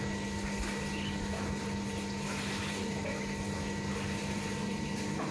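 A kitten chewing and crunching dry cat kibble, with a few faint ticks, over a steady machine hum with a low rumble.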